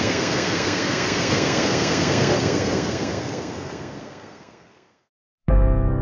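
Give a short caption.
Ocean surf.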